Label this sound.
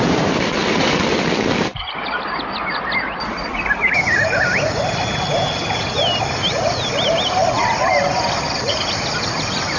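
birds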